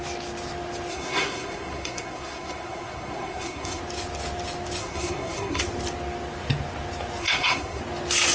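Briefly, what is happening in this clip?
Toothbrush scrubbing caked grease out of a metal airsoft gearbox shell.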